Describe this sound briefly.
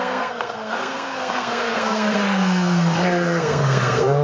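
Rally cars, among them a Toyota Yaris WRC, passing one after another through tight bends. Their engines rev up and drop back again and again through gear changes and lifts, with abrupt cuts between passes.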